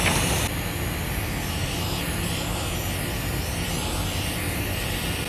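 Steady hiss of hot air blowing from a rework station as it heats a logic board to desolder a chip; it drops slightly in level just under half a second in.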